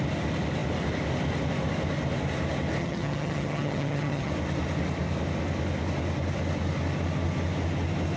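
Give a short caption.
Broad gauge diesel locomotives' engines running with a steady low hum.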